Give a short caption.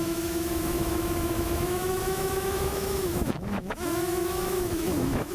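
Multirotor drone's electric motors and propellers whining steadily.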